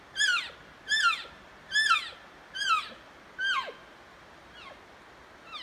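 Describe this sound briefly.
Elk mewing: about a dozen short, high-pitched calls, each sliding down in pitch.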